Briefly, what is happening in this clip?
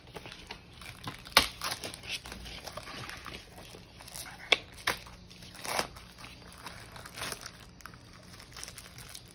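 Clear plastic organizer box being unwrapped and handled: its plastic bag and film crinkle and rustle, with scattered sharp clicks and taps of the plastic.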